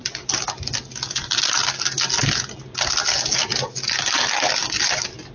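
Trading card pack wrapper crinkling and tearing as it is opened by gloved hands: rapid crackling in three spells, the loudest near the middle and towards the end.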